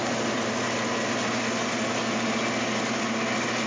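Variable-speed metal lathe running under power, its spindle being brought up to about 1,000 RPM, with a steady machine noise.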